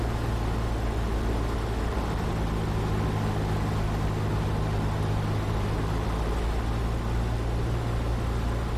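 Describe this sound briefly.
A Cessna 172SP's four-cylinder Lycoming engine droning steadily in the cabin on final approach, its pitch shifting down and up a few times as power is adjusted.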